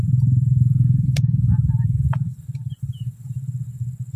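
A loud, low, steady drone with a fine rapid pulse, which cuts off abruptly a little over halfway through. A single sharp click comes about a second in.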